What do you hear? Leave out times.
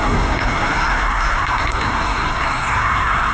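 Steady outdoor background hiss with a few small handling clicks from a powder horn being worked in the hands before loading a flintlock.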